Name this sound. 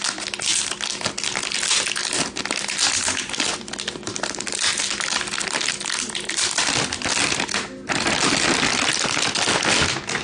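foil wrapper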